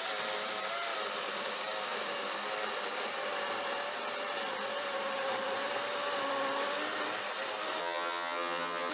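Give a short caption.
EGO 56-volt battery-powered 14-inch chainsaw running at full speed through a 14-inch log, a steady high electric-motor whine over chain-cutting noise.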